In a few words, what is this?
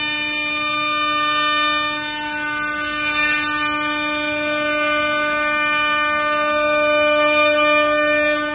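CNC router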